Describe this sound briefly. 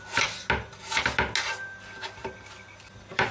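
A kitchen knife dicing peeled apple on a bamboo cutting board.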